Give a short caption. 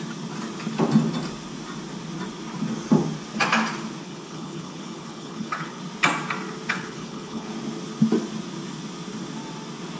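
Scattered metallic clicks, knocks and scrapes from hands fitting a light bar and its mounting bracket into a roof rack, about a dozen irregular strikes with short quiet stretches between.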